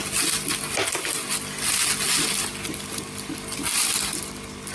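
Packaging rustling and crinkling with a few light knocks as items are handled and rummaged out of a box, in several short spells.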